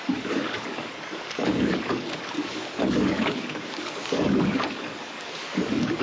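Small waves lapping and slapping against the hull of a boat in irregular splashes about a second apart, with some wind on the microphone.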